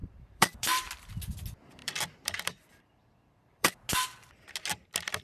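FX Crown PCP air rifle firing two shots about three seconds apart. Each shot is a sharp crack followed a fraction of a second later by a second, ringing report. Several quicker clacks come between the shots.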